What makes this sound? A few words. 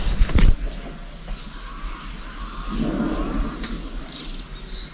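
rooster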